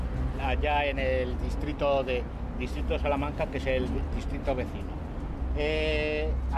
Pacífico, Madrid, Madrid, Spain - Pacífico Puente Abierto - Transecto - 06 - Puente de Pacífico con Dr. Esquerdo
Pacífico Puente Abierto - Transecto - Puente de Pacífico con Dr. Esquerdo